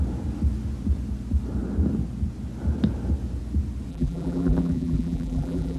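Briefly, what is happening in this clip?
Bronchial breath sounds heard through a stethoscope: hollow, tubular breathing that swells and fades with each in- and out-breath, over a background of low thuds. Heard over the chest away from the large airways, such breathing is the sign of a consolidated area of lung, as in pneumonia or atelectasis.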